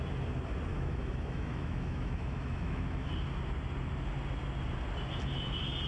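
Steady city road traffic of small cars, Premier Padmini taxis, scooters and a double-decker bus: a continuous low rumble of engines and tyres. A brief high tone sounds near the end.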